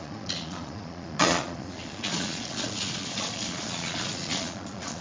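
A sharp clank about one and a half seconds in, then a kitchen tap running into a stainless-steel sink for a few seconds.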